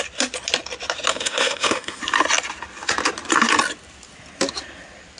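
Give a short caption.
Clear plastic packaging sleeve crinkling and tearing as a pen is unwrapped.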